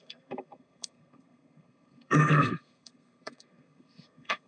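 Scattered small clicks and taps of plastic wire connectors and a small battery being handled and set down on a wooden table. One louder sound about half a second long comes a little over two seconds in.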